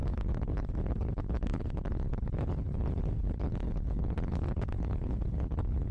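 Storm wind buffeting the microphone: a loud, steady rumble with gusty crackle, with heavy surf breaking underneath.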